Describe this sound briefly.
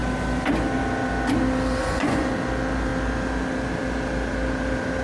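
Daewoo Lynx 200A CNC lathe running with a steady machine hum while its 12-station turret indexes.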